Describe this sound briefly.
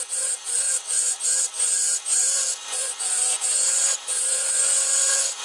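A gouge cutting the inside of a wooden bowl spinning on a lathe: a hissing, scraping cut that breaks off and resumes many times as the tool is swept across and lifted from the wood.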